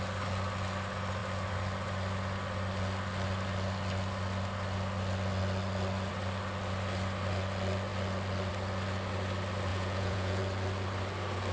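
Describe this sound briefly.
John Deere 9620T tracked tractor's 500 hp diesel engine running at a steady working speed under load, pulling a 30-foot McFarlane reel disk.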